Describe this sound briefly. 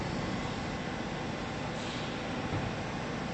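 Vertical hydraulic clothes baler running: a steady mechanical drone from its hydraulic pump and motor.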